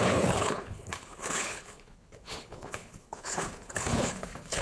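Utility knife slicing through the packing tape along the top seam of a cardboard box. There is one long, loud rasping cut at the start, then a series of shorter rasping strokes.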